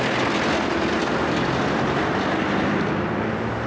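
Motor vehicle traffic noise, a steady rushing sound that fades in the highs near the end, like a vehicle passing and moving away.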